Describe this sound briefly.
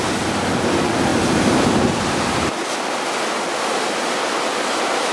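Steady rush of wind and water washing past a moving harbour cruise boat.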